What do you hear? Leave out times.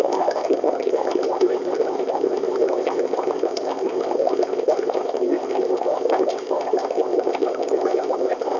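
Steady, dense water bubbling, a continuous stream of small bubbles with no change in rhythm or level.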